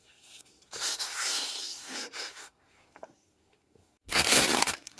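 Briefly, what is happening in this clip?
Paper bread bag rustling and crinkling as it is handled, in two bouts.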